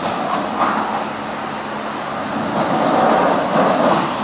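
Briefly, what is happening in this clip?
High-pressure washer wand spraying water onto a car's body at a self-service car wash: a steady hissing spray that swells louder several times.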